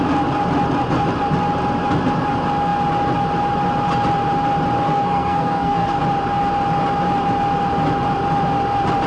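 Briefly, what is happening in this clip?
Rail vehicle running steadily along the track: an even engine and rolling noise with a constant high whine held throughout.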